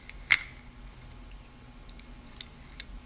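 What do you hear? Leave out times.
Small scattered clicks of a plastic hook and rubber bands against the plastic pegs of a Rainbow Loom as bands are hooked over.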